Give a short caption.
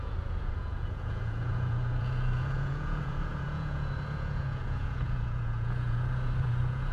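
Side-by-side UTV's engine running under way, heard from its own cab: a steady drone whose pitch rises and falls a little with the throttle.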